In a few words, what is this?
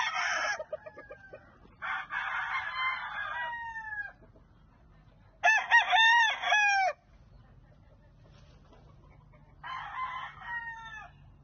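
rooster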